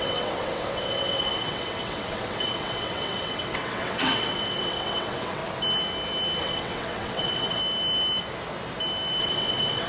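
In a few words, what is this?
AGV beeper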